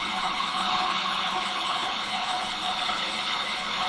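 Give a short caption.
ESU LokSound 5L sound decoder in a gauge 1 model of the E 71 electric locomotive playing a steady electric-locomotive running sound, a hum with hiss, through the model's loudspeaker as it rolls slowly along the track.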